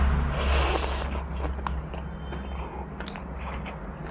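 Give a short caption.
Close-miked eating: a person chewing a mouthful of noodle soup and fatty pork, with sharp clicks of chopsticks and a metal spoon against a ceramic bowl.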